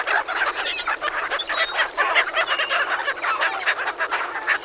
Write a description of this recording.
Seaguls at aarhus harbour, stereo shot gun